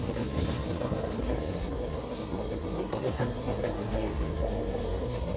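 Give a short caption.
Empty covered hopper cars of a freight train rolling past at close range: steel wheels running on the rails with a steady, loud rolling noise.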